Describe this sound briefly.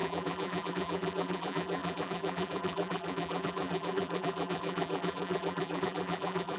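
CNY E900 computerized embroidery machine stitching out a design, its needle running in a fast, even run of strokes without pause.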